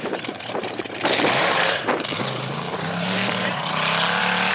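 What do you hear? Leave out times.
Mega truck engines revving hard again and again, the pitch climbing and falling with each blip of the throttle.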